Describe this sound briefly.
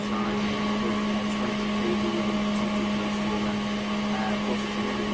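A steady electrical hum, one low tone held evenly throughout, with a faint whir and a few small ticks over it.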